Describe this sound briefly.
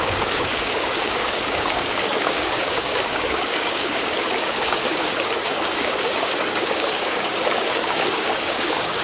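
River water flowing, a steady rushing with no change in level.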